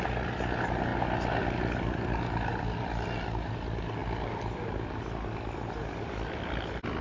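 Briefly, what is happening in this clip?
Several replica WWI biplanes' piston engines and propellers droning steadily as the formation flies past.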